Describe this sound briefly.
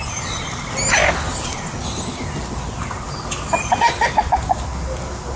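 Domestic chickens clucking in a flock.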